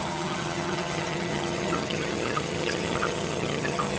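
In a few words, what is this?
espresso machine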